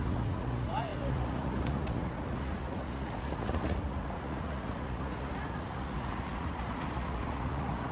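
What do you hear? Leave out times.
Steady city street noise heard from a moving bicycle: car traffic passing through intersections, with wind on the microphone.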